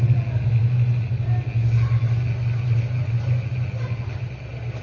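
Hot-air rework station blowing steadily, a low hum with a faint airy hiss, as its nozzle heats the pads of a small SMD audio amplifier IC (8002A) on a speaker circuit board.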